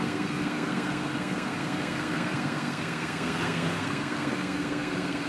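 Ultralight aircraft's engine and propeller running at a steady speed, heard from the cockpit, with one unchanging hum.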